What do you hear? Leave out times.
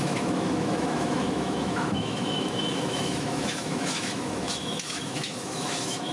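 Sliced onions and green chillies stir-frying in hot oil in a large metal kadai: a steady sizzle, with a spatula repeatedly scraping and knocking against the pan.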